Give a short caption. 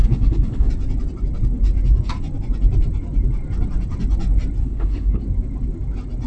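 Round ink blending brush rubbed lightly over a plastic stencil on paper: a soft, fast, continuous scratching of the bristles.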